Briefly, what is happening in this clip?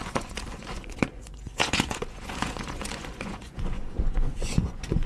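Blocks of gym chalk crunching and crumbling, with crinkling, tearing and sharp cracks.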